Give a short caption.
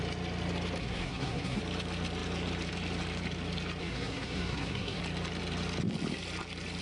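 Rainwater pouring from the inlet pipe through a knee-high pantyhose filter into a corrugated steel catchment tank: a steady rush and splash of falling water, with a low steady hum underneath.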